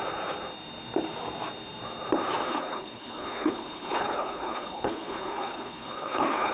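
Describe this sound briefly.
A utensil swirling through cake batter in a round metal cake pan: repeated swishing strokes.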